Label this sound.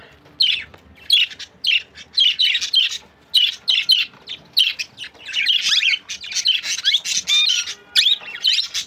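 budgerigar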